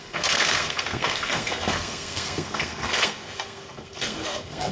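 Rustling and soft bumps of an IKEA Hövag mattress being tipped over and handled, with a brief loud swish of its fabric about half a second in.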